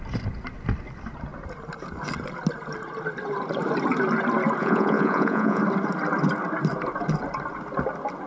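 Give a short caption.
Underwater sound heard through the camera housing.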